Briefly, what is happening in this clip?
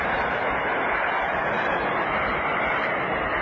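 Salvo of rockets from a multiple rocket launcher, the rocket motors making a continuous loud rushing roar as the rockets fire one after another and fly off.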